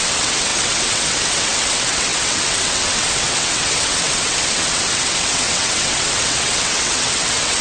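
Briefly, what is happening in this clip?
Loud, steady static hiss, strongest in the treble, with nothing else heard over it.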